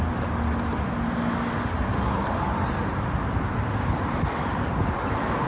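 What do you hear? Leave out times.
Steady outdoor background noise with a low hum like distant vehicles.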